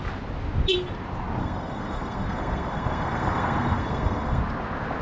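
Road traffic: a car passing, its tyre and engine noise swelling to a peak about two and a half to three and a half seconds in and then easing off, over a steady low rumble. There is a short sharp sound about half a second in.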